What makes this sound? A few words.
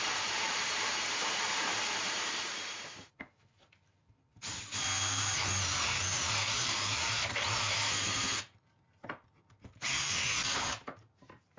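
cordless drill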